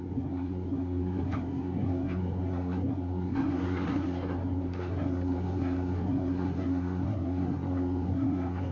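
Steady low drone of a crab boat's engine and deck machinery running, with some knocks and clatter as the crab pot is tipped and king crabs spill onto the metal sorting table about four seconds in.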